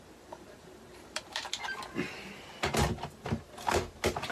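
A run of sharp clicks and knocks from hard things being handled by the games console on the shelf, starting about a second in and loudest in the last two seconds.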